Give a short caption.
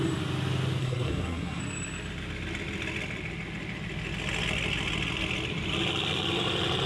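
Sports car engines.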